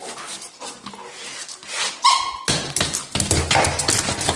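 A dog hunting for its ball on a tiled floor: snuffling and scrabbling, with one short, high squeal a little over two seconds in. Then comes a few seconds of rough scratching and rustling as it noses into a corner.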